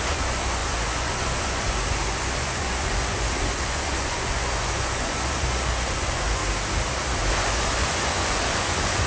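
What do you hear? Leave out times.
Steady rushing water, an even wash of noise like a waterfall or heavy rain.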